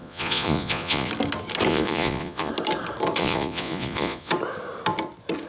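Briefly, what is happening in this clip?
Hard plastic toy parts of a Megazord clicking and knocking as they are handled and fitted together, in a string of irregular small clicks.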